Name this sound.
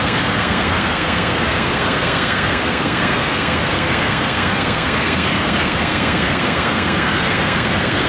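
outdoor ambience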